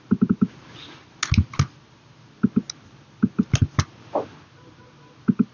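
Computer mouse clicks, mostly in quick pairs of press and release, with a few louder clicks in the middle.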